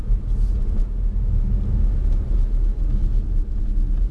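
Steady low rumble of road and engine noise heard inside the cabin of a moving car.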